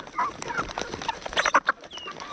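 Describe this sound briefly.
A flock of brown hens clucking and calling with many short, overlapping high calls while they crowd around a feed bowl, pecking.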